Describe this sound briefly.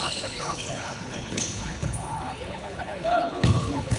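Futsal being played on a hard indoor court: the ball being kicked and bouncing, with a few sharp knocks, under scattered shouting from players and onlookers in a large hall.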